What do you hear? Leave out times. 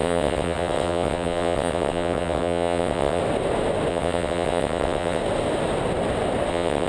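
Steady, loud rush of wind over the microphone of a camera mounted on a hang glider's wing in flight.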